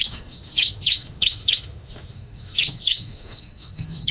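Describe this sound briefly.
Bar-winged prinia (ciblek) calling.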